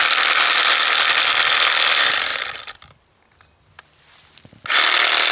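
Milwaukee cordless mini chainsaw running as it cuts through fir limbs, an even high whir in two runs: it stops about two and a half seconds in and starts again near the end.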